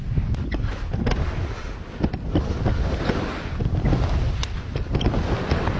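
Wind buffeting the camera's microphone: a loud, steady rushing rumble with scattered knocks and clicks.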